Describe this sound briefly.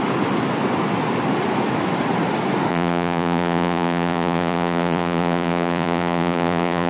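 Urlătoarea waterfall and its mountain stream rushing down over rocks: a steady, unbroken rush of falling water.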